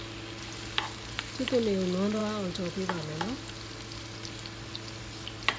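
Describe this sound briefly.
Sliced onions sizzling in oil in a nonstick frying pan, stirred with a wooden spoon that clicks and knocks against the pan, over a steady low hum.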